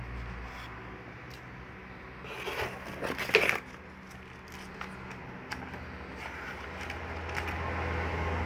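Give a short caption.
Paper owner's manual rubbing and sliding against cardboard packaging.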